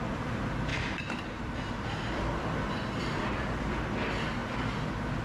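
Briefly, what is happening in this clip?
Steady rumble of a busy commercial kitchen.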